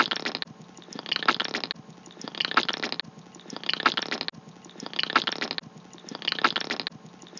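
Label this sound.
eating sounds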